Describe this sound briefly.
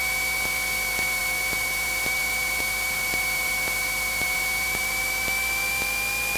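Cabin noise of a Cessna 172N in flight: its Lycoming O-320 four-cylinder engine and propeller droning steadily on final approach.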